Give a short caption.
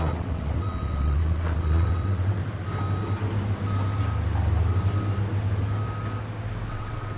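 Truck engine running with a low, steady rumble while backup alarms beep at an even pace, at two slightly different pitches at different times.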